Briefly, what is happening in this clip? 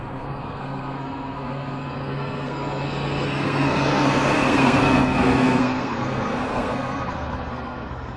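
Mouth-made imitation of street traffic.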